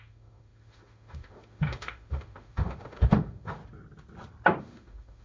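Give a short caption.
Snooker play.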